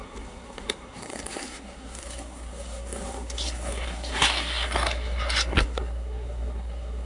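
Rustling and scuffing with a few sharp clicks as a baby ring-tailed lemur clambers over a man and brushes against the phone, over a steady low hum.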